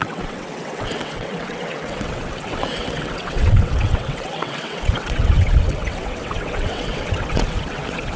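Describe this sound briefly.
Shallow stream trickling over rocks.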